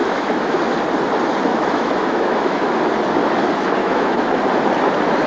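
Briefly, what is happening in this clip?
Floodwater rushing over yards and a village street: a steady, loud rush of flowing water.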